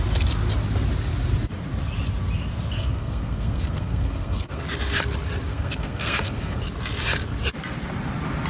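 Knife work on vegetables: small scraping and cutting clicks, then a few sharper knife strokes about a second apart, from a cleaver chopping on a wooden cutting board. A low steady background rumble runs underneath.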